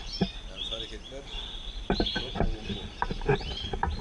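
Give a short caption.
Many caged European goldfinches chirping and twittering continuously.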